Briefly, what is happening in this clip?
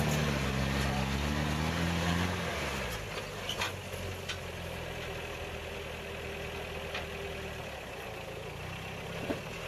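The engine of a lifted 4x4 SUV working as it crawls up a steep rock ledge.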